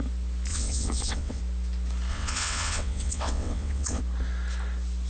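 A steady low hum with a few faint, short clicks, two about a second in and two about four seconds in, and a soft brief rustle near the middle.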